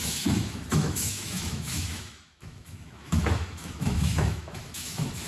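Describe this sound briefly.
Bare feet stepping, stamping and sliding on tatami mats, with the rustle of heavy cotton judogi, as two judoka grip and move together.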